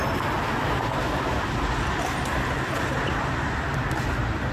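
Steady city street traffic noise, a low rumble with a few faint clicks.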